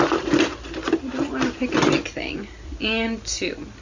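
Hands rummaging through a cardboard box of sample sachets and small tubes: rustling with a run of sharp clicks and knocks, loudest in the first second.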